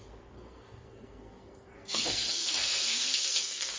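Ghee sizzling as it is spooned into a hot aluminium kadai: a steady hiss that starts suddenly about halfway through.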